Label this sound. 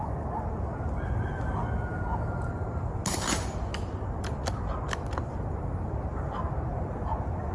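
gunshot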